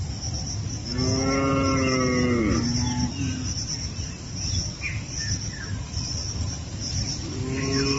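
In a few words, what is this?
cow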